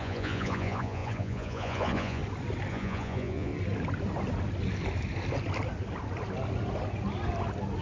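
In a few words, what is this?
waves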